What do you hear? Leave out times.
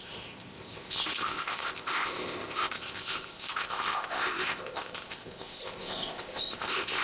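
A plastic ball-track cat toy being batted by kittens: the ball rattles and clicks around the circular track in repeated bursts, with paws tapping the plastic. Now and then a short, rising mew from one of the Norwegian Forest Cat kittens.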